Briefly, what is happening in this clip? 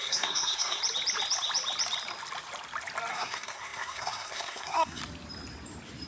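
Mountain stream trickling and rushing over rocks.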